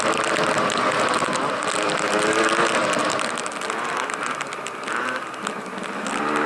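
Dirt bike engine running under way on a trail ride, its pitch shifting up and down with throttle, with scattered sharp clicks and wind noise on the microphone. The engine eases off and goes quieter around the middle, then pulls up and gets louder again near the end.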